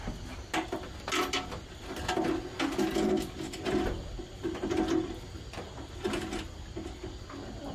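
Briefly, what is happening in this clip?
Dishes set down on a wooden table and a cleaver chopping cooked meat on a thick wooden chopping board: a series of sharp, separate knocks at irregular intervals.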